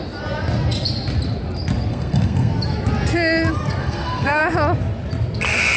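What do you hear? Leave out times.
Basketball game in a gym: the ball bouncing, players and spectators shouting, and sneakers squeaking on the hardwood.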